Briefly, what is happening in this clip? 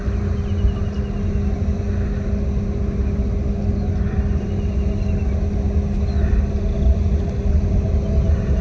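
Boeing 747 on approach in the distance: a steady low rumble of its engines, slowly growing louder.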